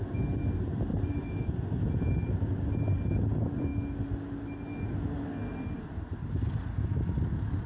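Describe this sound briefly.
Hidromek 102B backhoe loader's diesel engine running and revving as it works its bucket in the dirt.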